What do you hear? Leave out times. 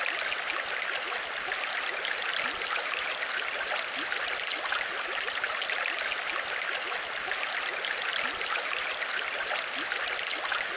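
Aquarium bubbling: a steady, dense stream of small bubbles in water, with no pauses or changes.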